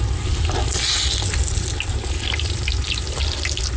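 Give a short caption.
Boolani, a stuffed flatbread, sizzling as it deep-fries in a pot of hot oil.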